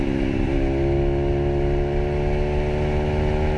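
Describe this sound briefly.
Pitster Pro 160cc pit bike's single-cylinder four-stroke engine running under way, its pitch climbing slowly as it pulls.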